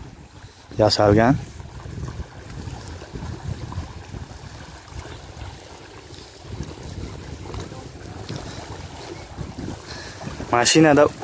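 Wind buffeting the microphone: an uneven low rumbling noise, broken by a man's short words about half a second in and near the end.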